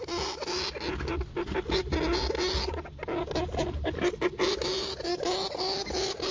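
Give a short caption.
Hamster sounds: a dense, continuous run of rapid clicks and chattering, with a few brief lulls.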